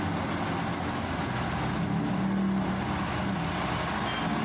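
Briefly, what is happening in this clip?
Busy street traffic noise: vehicle engines running with a steady loud hum that swells and fades as traffic passes.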